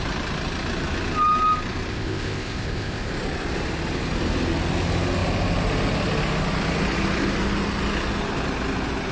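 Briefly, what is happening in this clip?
City buses pulling away and passing at low speed, their diesel engines running with a shifting rumble.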